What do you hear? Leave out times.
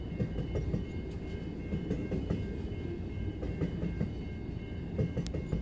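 Grain hopper wagons of a diesel-hauled freight train rolling past a level crossing: a steady low rumble with frequent clicks of wheels over the rail joints. Over it the crossing's warning bell rings on in a steady high tone.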